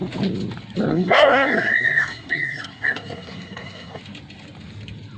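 Nursing puppies whimpering: a loud cry about a second in, then several short, high whines, then quieter.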